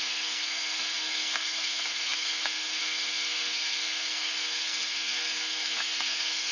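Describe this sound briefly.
A table saw runs and cuts through a thick block of pine pushed across it on a sled, with a steady whine over the cutting noise.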